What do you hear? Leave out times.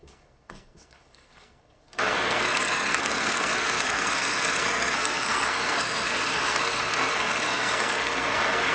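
Wood-cutting sequence.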